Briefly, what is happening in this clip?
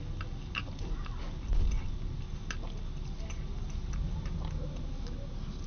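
Calico cat lapping milk from a plastic bowl: a run of small, irregular wet clicks.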